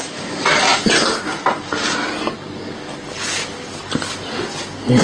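Rummaging through household clutter: several short knocks and rustles of objects being picked up and moved, the loudest near the start.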